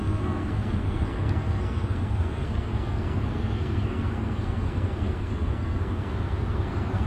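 Meter-gauge diesel locomotive engine running as the train approaches: a steady, even low hum.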